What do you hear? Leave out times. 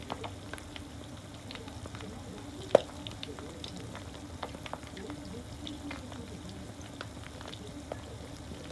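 Chicken karaage deep-frying in oil in a mess tin.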